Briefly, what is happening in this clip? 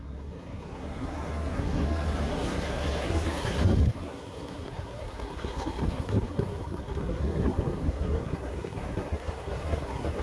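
Vehicle driving slowly along a rough dirt track, its engine running and body rumbling.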